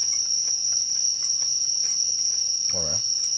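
A steady, high-pitched chorus of night-singing insects, one continuous trill. About three seconds in, a man gives a short hummed "mm" while eating.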